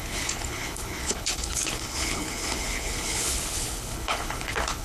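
Close-miked eating sounds of a soft, jelly-like purple sweet: scattered wet, sticky mouth clicks and squishing, with a sharper click about four seconds in.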